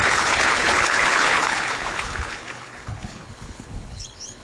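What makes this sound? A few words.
applause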